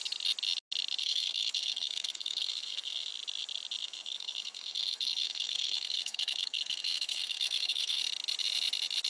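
Inspector handheld radiation meter clicking in a fast, dense stream of counts that blurs into a steady crackle, with a brief break about half a second in. The rate is high: the meter is reading over 6 µSv/h from a dried wipe of flood water held to it.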